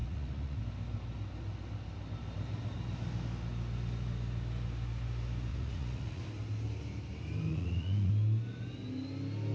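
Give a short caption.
Supercharged LS3 V8 of a Chevy SS with a Whipple 2.9 blower, on a chassis dyno.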